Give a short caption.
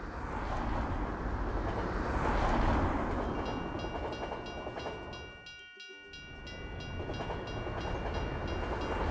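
Passenger train rolling past a railroad crossing, its wheels rumbling and clacking over the rails.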